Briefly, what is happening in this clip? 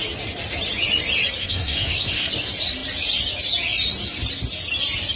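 A cage of rosy-faced (peach-faced) lovebirds chattering: many rapid, overlapping high chirps that never let up.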